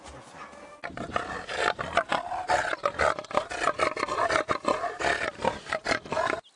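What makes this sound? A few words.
poultry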